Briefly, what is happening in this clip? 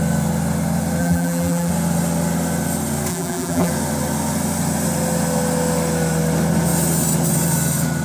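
Ventrac compact tractor's engine running steadily while it plows snow with a V-blade.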